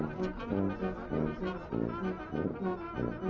berlin, maybachufer: speakers corner neukölln - the city, the country & me: balkan street band
balkan street band with accordions and brass section
the city, the country & me: april 12, 2011